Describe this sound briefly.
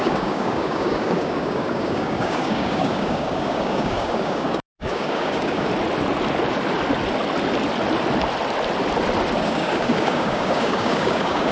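Shallow, snowmelt-fed mountain creek running fast over rocks, close to the microphone: a steady rush and babble of water.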